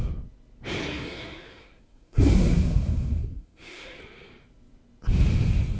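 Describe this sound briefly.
Close-miked nasal breathing for ASMR.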